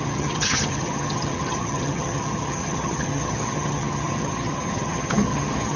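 Steady kitchen hiss and hum. About half a second in there is a short rattle as small dry grains are tipped into a metal pot, and near the end a dull knock.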